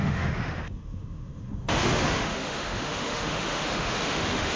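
Multi-barrel rocket launchers firing a salvo: a continuous rushing roar with a low rumble. It thins out about a second in, then comes back suddenly and louder about two seconds in and holds steady.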